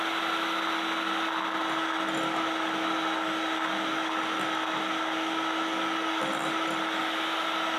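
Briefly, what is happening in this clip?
Electric hand mixer running steadily at one speed, its twin wire beaters whisking a runny egg mixture in a glass bowl, with a constant motor whine.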